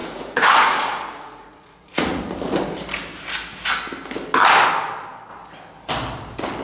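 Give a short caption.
A trowel pressing and scraping wet cement mortar into the wall around a metal electrical box: repeated sharp scrapes and slaps at irregular intervals.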